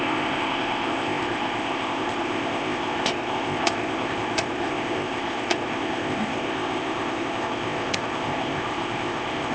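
Steady electrical or fan hum with a held low tone, broken by about five small, sharp clicks at uneven intervals through the middle: tactile push-buttons on a controller circuit board being pressed.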